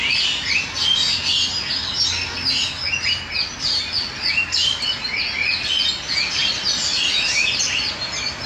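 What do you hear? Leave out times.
Many small birds chirping continuously, a dense chatter of short, high calls overlapping one another.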